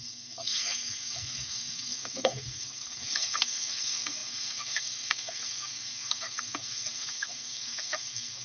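Onions and garlic sizzling in oil in a nonstick wok as chopped tomatoes are added and stirred with a spatula. The sizzle grows louder about half a second in and again after about three seconds, with scattered crackles and light spatula scrapes, and a soft thump a little past two seconds in.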